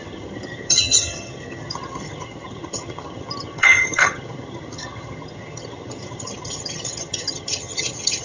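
Kitchen utensils clinking on a plastic bowl: a short rattle about a second in and two sharp clinks near four seconds. Toward the end come light, rapid ticks as a wire whisk starts stirring dry flour into the batter.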